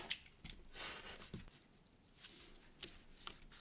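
Light taps and rustling of thin cardboard strips being handled and pressed down side by side onto glued cardboard, with a few small clicks.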